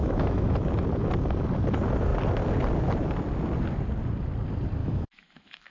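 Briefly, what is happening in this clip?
Wind rushing over an action camera's microphone on a moving scooter.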